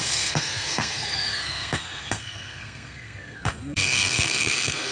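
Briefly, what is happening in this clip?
Electric angle grinder with a sanding disc grinding a steel badik blade made from bearing steel.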